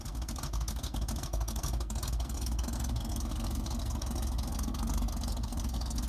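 A loud car engine running steadily with a deep rumble, starting suddenly: the engine sound of a channel intro.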